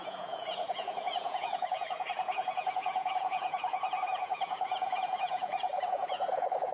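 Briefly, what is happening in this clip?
Cane toads (Rhinella marina) calling in chorus: long, steady, low pulsed trills overlapping one another.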